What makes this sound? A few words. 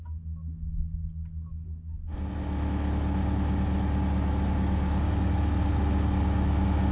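boat motor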